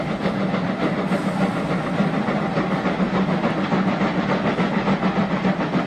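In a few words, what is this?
steam locomotive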